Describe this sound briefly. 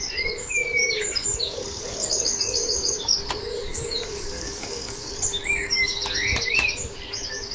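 Dawn chorus of songbirds, many short chirps and trills overlapping, with a few sharp clicks now and then and a faint steady hum underneath.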